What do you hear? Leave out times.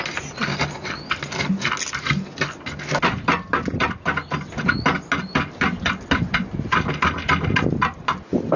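Nut kernels being crushed by hand with a stone in a metal pan, along with shells being picked over: a long run of sharp clicks, knocks and cracks with short pauses.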